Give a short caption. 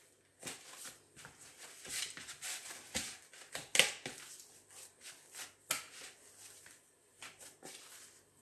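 Hands kneading sticky bread dough in a plastic mixing bowl: irregular squishing and rustling, with a few sharper slaps or knocks of the dough against the bowl.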